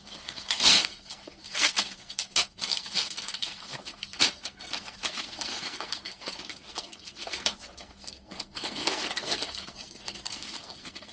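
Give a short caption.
Gift packaging being torn and pulled open by hand: irregular crackling, rustling and sharp snaps of wrapping and packing material.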